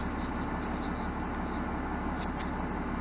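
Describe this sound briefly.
Steady cabin noise of a 2017 Nova Bus LFS diesel transit bus, heard from inside, its engine idling while it stands at a stop.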